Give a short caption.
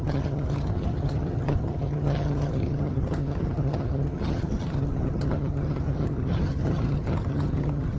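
Car driving, heard from inside the cabin.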